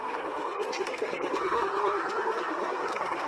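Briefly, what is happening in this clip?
G-scale model train running past on a garden railway: the locomotive's electric motor and gear drive hum steadily with a fast fluttering rhythm, and the wheels click lightly on the track.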